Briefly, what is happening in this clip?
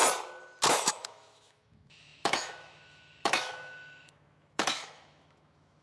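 IWI Uzi Pro 9mm pistol fired in single semi-automatic shots.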